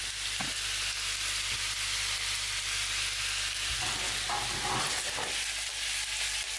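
Raw beef meatballs sizzling in hot olive oil in a nonstick frying pan. About four seconds in, the pan is swirled and the meatballs roll and knock against it for a second or two.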